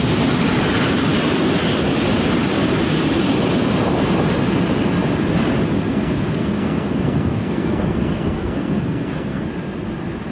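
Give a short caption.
Freight train of grain hopper wagons rolling past, its wheels clattering over the rail joints.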